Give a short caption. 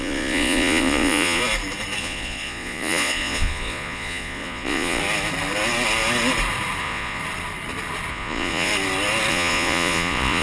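Motocross dirt bike engine heard from the rider's helmet, revving up and down as it is ridden round a dirt track, its pitch rising and falling with the throttle and gear changes.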